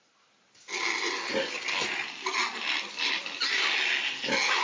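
Newborn piglets and their sow in the farrowing pen, a busy, irregular run of pig squeals and grunts that starts about half a second in.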